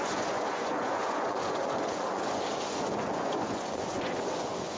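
Graupel (soft hail) pelting down in a steady, dense hiss of pellets landing.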